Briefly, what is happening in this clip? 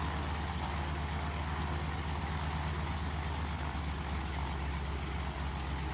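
Pratt & Whitney R-985 nine-cylinder radial engine running steadily at idle, propeller turning: a ground test run after a blown cylinder has been replaced.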